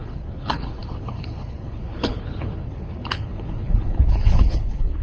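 Camera handling noise: a few sharp clicks about a half, two and three seconds in, then a low rumble of handling on the microphone near the end, over a faint quiet background.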